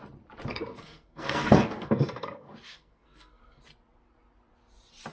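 A heavy, rusty Wilton bullet vise body being turned over and shifted on a workbench: a run of scrapes and clunks of iron on the bench, loudest about one and a half seconds in, with a few lighter knocks after.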